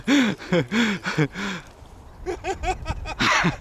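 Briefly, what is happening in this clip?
A person's voice in quick, short, pitched bursts, not clear words, over low wind rumble.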